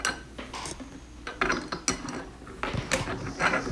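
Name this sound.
card holder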